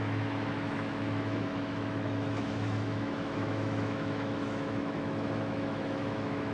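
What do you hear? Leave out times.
Heavy diesel engines running steadily: a Caterpillar 324D tracked excavator at work with tipper trucks idling beside it. It is a constant hum with a low drone that swells and dips slightly.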